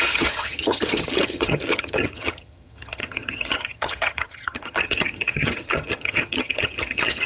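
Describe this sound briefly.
Close-up chewing and crunching of crisp fried cheese balls, many small crackly crunches in an uneven rhythm.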